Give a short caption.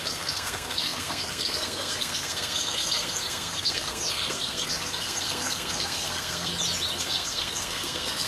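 Several European goldfinches chirping and twittering without pause, their calls overlapping in a dense, high-pitched chorus.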